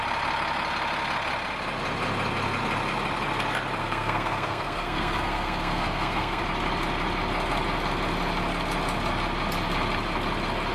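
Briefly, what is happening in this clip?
International 4400 truck's diesel engine idling steadily.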